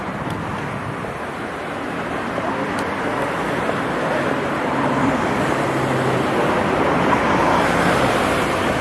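Steady city traffic noise, with a low engine hum standing out in the middle and the noise growing slightly louder toward the end.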